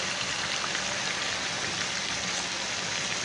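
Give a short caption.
Hot oil sizzling steadily around purple yam fritters deep-frying in a pan, a dense patter of tiny crackles as the fritters turn golden.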